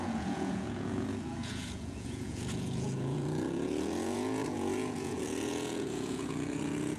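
Racing bagger motorcycle engine revving hard, its pitch climbing as it accelerates and falling away as the throttle comes off for the corners, several times over. The sound drops off abruptly near the end.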